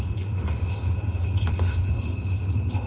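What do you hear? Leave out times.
Metal spoon clicking and scraping in a plastic tub of yogurt-topped raj kachori as a spoonful is scooped up, with soft wet chewing, over a steady low hum.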